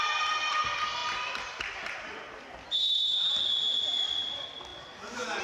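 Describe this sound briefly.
Children's voices shouting and calling continuously in a reverberant gymnasium during a dodgeball game, with a rubber ball thudding on the wooden floor.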